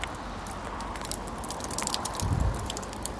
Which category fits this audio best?
Soundscapes > Urban